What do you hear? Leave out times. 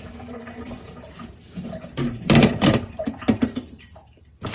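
Tap water running into a kitchen sink as a slow cooker's removable stoneware pot is rinsed out.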